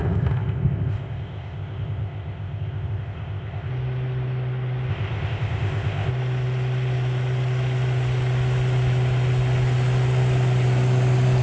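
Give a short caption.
Outboard motor running with a steady hum.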